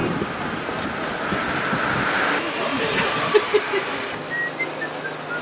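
Outdoor background noise with voices in the distance. After a cut about four seconds in, a steady low hum takes over.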